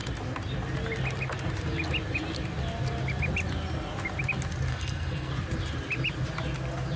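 Ducklings peeping: short high cheeps, often in quick pairs, every second or so, with faint clicks of bills pecking at feed. A steady low hum runs underneath.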